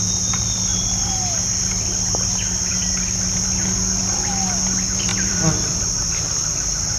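Steady, high-pitched drone of a rainforest insect chorus. A faint call rising and falling in pitch repeats three times, about every three seconds.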